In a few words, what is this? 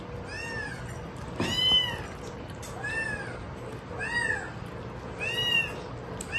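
kitten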